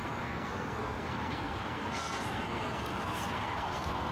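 Crows cawing a few times, the clearest call about two seconds in, over a steady background rumble.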